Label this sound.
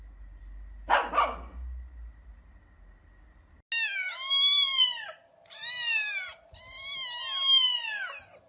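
kitten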